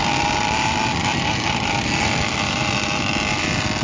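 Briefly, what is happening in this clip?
Several small motorcycle and scooter engines running steadily at low speed in a slow procession, their pitch wavering a little.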